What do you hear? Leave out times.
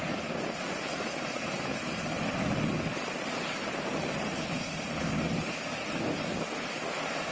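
UH-60 Black Hawk helicopters running: the steady noise of main rotors and twin turboshaft engines as one hovers low and sets down while another sits with its rotors turning.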